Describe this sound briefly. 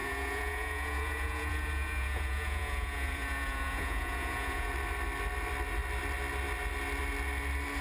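Yamaha R1 motorcycle engine in a Sylva Phoenix sports racer at speed on track, heard onboard over heavy wind rumble on the microphone.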